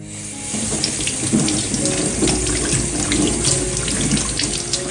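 Kitchen tap running water over king oyster mushrooms as hands rub and rinse them, with scattered small splashes and clicks.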